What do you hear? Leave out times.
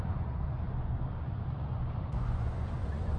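A motor vehicle engine running steadily, low-pitched and heavy in the bass.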